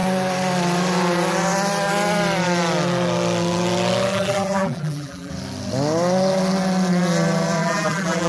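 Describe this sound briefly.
Engines of several bump and run cars revving and easing off as they race round a dirt track, their pitches rising and falling over one another above a steady low drone.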